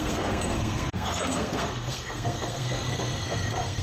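Workshop machinery running with a steady low hum, with a few faint metal clinks.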